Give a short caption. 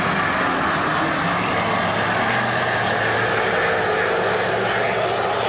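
Several dirt-track race cars' engines running hard at once, a loud continuous drone whose pitch wavers as the cars circle the track.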